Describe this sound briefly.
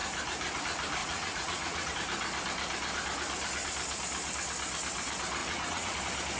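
Band sawmill running and sawing lengthwise through a teak log: a steady engine-driven drone with a pulsing low throb under the hiss of the blade in the wood.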